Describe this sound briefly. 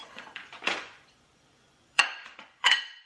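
Dishes and kitchen items handled on a granite countertop.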